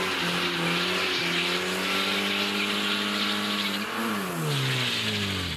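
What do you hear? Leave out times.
Car engine held at high revs while drifting, with the hiss of sliding tyres over it.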